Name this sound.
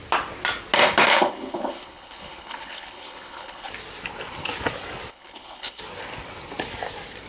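hand mixing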